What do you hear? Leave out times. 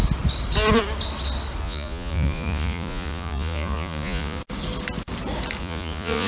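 A bee buzzing in flight, with a few short, sharp knocks.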